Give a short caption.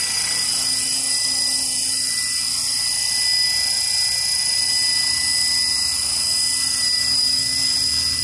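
Align T-Rex 600 radio-controlled helicopter hovering, its motor and rotor running steadily with a high whine throughout.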